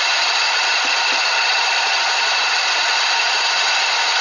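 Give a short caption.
Renault 1.5 dCi (K9K) diesel engine idling, heard close at its accessory belt with the air-conditioning compressor clutch engaged.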